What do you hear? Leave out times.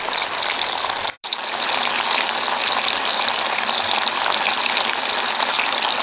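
Meat sizzling in a frying pan over a wood-burning camp stove.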